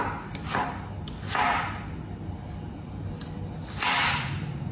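Large kitchen knife chopping red onion on a plastic cutting board: four sharp knocks of the blade against the board, the first three in quick succession and the fourth after a pause of about two and a half seconds.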